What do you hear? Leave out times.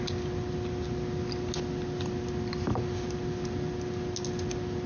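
Scattered small, sharp metallic clicks from a steel pin punch and a pistol's sear housing block as a pin is pushed out by hand, about half a dozen ticks spread unevenly. A faint steady hum runs underneath.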